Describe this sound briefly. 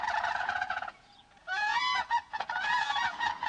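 Whooping crane calling: loud, rapid, trumpeting calls in three bouts.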